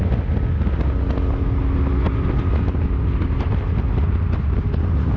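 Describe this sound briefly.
Car cruising at highway speed: loud steady wind rush and road noise with an engine drone underneath.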